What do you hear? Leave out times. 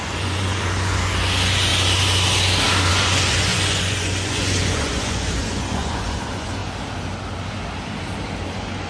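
Road traffic heard from the roadside.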